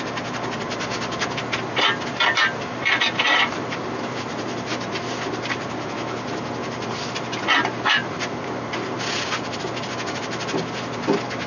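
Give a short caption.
Paper towel wet with mineral spirits being rubbed over a bare engine block, heard as soft rubbing and scratching with scattered light clicks.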